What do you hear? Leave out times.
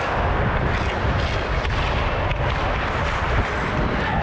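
Ice hockey play heard from a player's body-mounted camera: skate blades scraping and carving the ice and sticks and puck clacking, as many short knocks over a steady rushing noise.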